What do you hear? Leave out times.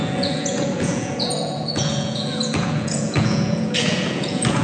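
Indoor basketball game in an echoing gym: sneakers squeaking sharply and often on the hardwood floor.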